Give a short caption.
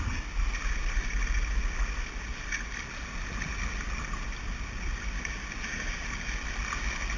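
Rushing river water and small rapids around a moving canoe, with wind buffeting the microphone in a low rumble.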